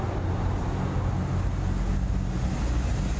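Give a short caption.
Motorcade of SUVs and cars passing along a city street: steady traffic noise of engines and tyres.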